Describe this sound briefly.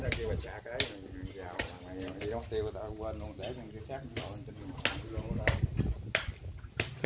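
People talking in the background.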